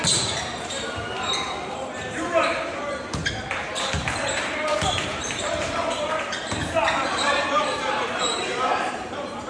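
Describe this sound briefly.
A basketball being dribbled on a hardwood gym floor, repeated bounces, under the chatter and calls of players and spectators echoing in the gym.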